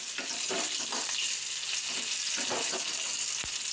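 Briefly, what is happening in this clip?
Shallots, garlic cloves and green chilli sizzling in hot oil in a kadai while a steel spatula stirs them, scraping and knocking against the pan in irregular strokes over the steady hiss of the frying.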